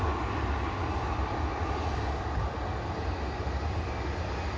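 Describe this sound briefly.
Jet airliner engines at departure thrust, a loud, steady engine noise with no speech.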